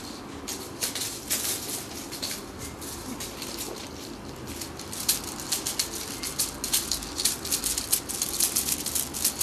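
Scattered light ticks and taps, irregular and coming more often in the second half, over a steady low room hum.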